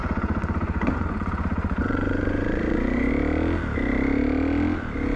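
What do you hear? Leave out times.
KTM EXC 450 single-cylinder four-stroke engine running through an Akrapovič exhaust: pulsing at low revs.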